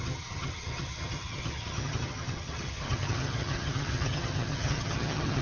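Carbureted engine of a 1987 Ford F150 idling just after starting, with its ignition timing too far advanced in the owner's judgement. About four and a half seconds in its note turns steadier and more even.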